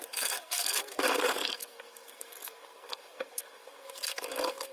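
Fingers rubbing and smoothing soft clay on a hand-built vase: soft scraping strokes, a spell of about a second and a half just after the start and a shorter one near the end.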